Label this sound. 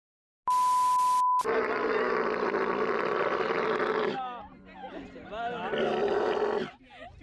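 camel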